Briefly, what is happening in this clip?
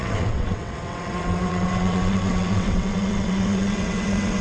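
Cadet kart engine running at racing speed, heard from the kart itself: the revs climb slowly along each straight and drop away as it slows for the corners, several times over.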